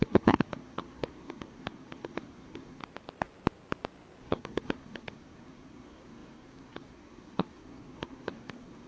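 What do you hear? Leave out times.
Crackling static and hiss from an analog FPV video link's audio: dense bursts of clicks over a steady hiss.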